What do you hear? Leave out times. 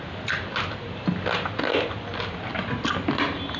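Close-up eating sounds of people eating rice and curry by hand: chewing and mouth smacks, with fingers working food on plates. These come as irregular short clicks and smacks.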